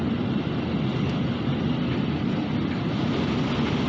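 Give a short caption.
Steady rumble of a Nozomi Shinkansen bullet train at high speed, heard from inside the passenger cabin.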